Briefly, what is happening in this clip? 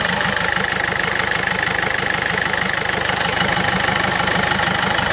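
Ford Figo's Duratorq TDCi diesel engine idling steadily, heard with the bonnet open.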